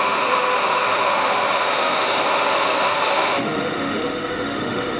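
Milling machine's end mill cutting into a block of aluminium, a steady, loud mix of motor whine and cutting noise. About three and a half seconds in it cuts abruptly to a different, lower machine hum from a mini metal lathe running.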